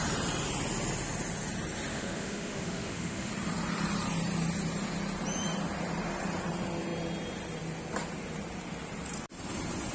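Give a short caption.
Street traffic: a steady wash of engine and tyre noise from passing vehicles, with an engine hum swelling now and then as one goes by.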